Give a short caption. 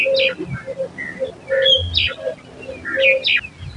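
Birds chirping with many short, quick high calls throughout.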